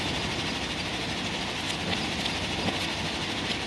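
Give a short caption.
Diesel engine of a JCB 3DX backhoe loader running steadily as its backhoe arm digs sand, a continuous machine rumble with a few sharp clicks and knocks scattered through it.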